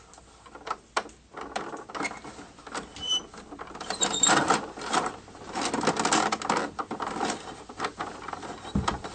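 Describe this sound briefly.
Plastic toy rear-loader garbage truck being handled: clicks and rattling of its plastic bin lifter and parts, and rattling as it rolls across a hardwood floor, in several bursts.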